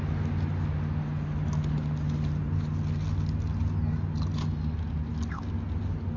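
Steady low motor hum with a few faint clicks.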